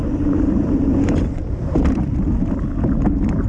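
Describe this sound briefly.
Mountain bike descending a rough trail at speed: steady wind buffeting on the camera's microphone and tyre rumble, with constant rattles and knocks from the bike over roots and rocks.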